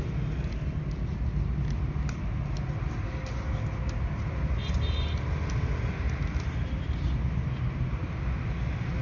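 Steady low rumble of road traffic, swelling and easing, with scattered light clicks and taps and a brief high-pitched patter about four and a half seconds in.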